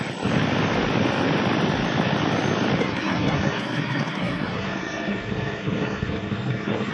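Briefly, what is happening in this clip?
JCB 26 mm rotary hammer drill running in chipping (hammer-only) mode with its bit pressed against a steel block.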